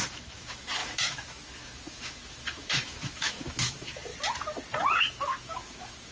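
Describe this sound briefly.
Guinea pigs moving about in their cage: scattered faint clicks and rustles.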